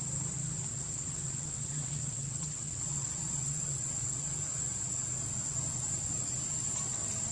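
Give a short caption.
Steady high-pitched insect drone from the trees, over a constant low rumble.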